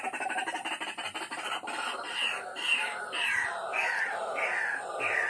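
A bird calling over and over in short, falling notes, about two a second, beginning about one and a half seconds in, over a steady, rapid chirring.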